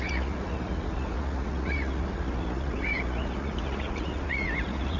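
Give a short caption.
Birds calling over a steady low rushing background.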